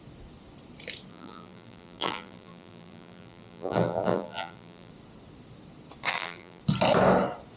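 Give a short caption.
Scattered short clicks, knocks and brief rustling clatters from hands handling things, about a dozen in all with quiet between.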